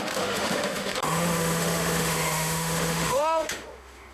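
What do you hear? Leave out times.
A model airplane's motor and propeller humming steadily.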